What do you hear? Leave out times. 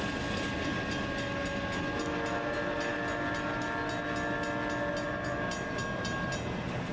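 Amtrak passenger train passing: a multi-chime locomotive air horn.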